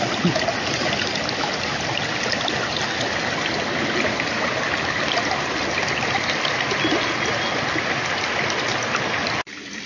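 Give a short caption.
Shallow mountain creek flowing steadily over sand and rocks.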